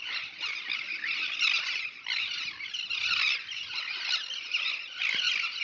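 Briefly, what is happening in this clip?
A large colony of elegant terns calling all at once: a dense, unbroken chorus of high, overlapping calls.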